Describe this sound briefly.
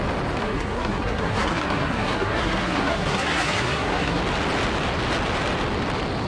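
Heavy wind buffeting the microphone of a moving motorbike, a steady loud rumble with the bike's running noise buried under it.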